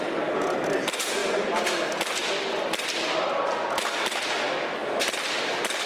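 Airsoft pistol firing a string of sharp shots, roughly one a second, each echoing briefly off the walls of the indoor range.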